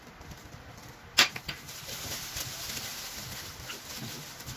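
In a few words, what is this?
plastic gloves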